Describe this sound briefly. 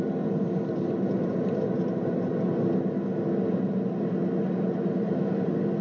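Steady engine drone and tyre noise heard inside a car cruising on an open highway.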